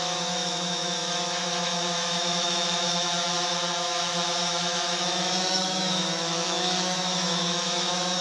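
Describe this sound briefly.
DJI Phantom 4 quadcopter's propellers buzzing in flight, a hum of several steady pitches.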